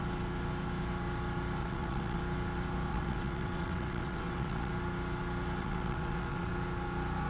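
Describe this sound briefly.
Steady engine hum like an idling motor, even in pitch and level throughout, with a few faint clicks as the Phillips screws are worked out of the wheel-well splash shield.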